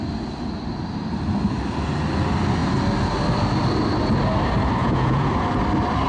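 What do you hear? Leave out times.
Electric low-floor trams running on street track, heard over road traffic: wheels on the rails and a traction-motor whine that glides in pitch.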